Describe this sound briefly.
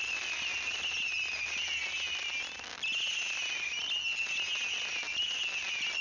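Devco British Celebration firework firing a rapid, nearly unbroken run of whistling shots, each whistle sliding slightly down in pitch and overlapping the next. The whistling stops briefly a few times before starting again.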